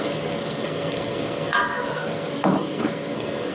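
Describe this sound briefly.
Hot water sloshing and dripping in a stainless-steel bowl as cheese curd is lifted out, stretched and put back in by gloved hands: the stretching stage of making caciocavallo. A few short knocks and splashes stand out.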